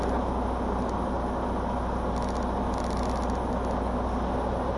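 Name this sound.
truck engine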